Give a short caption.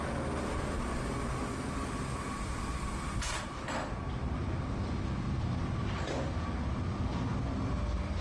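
Steady low machine hum with a faint thin whine, from the stall's kitchen equipment, with scattered sharp clicks and clinks of metal tongs and utensils on the steel counter.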